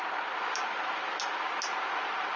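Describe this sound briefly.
About five small, sharp clicks at uneven intervals.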